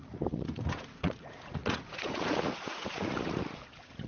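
Wind buffeting the microphone, with water sloshing and splashing against the side of a small boat.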